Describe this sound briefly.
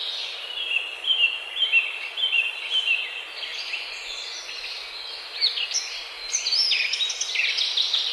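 Birds chirping and singing without a break.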